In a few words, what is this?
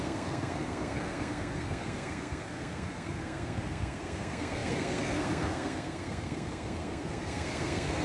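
surf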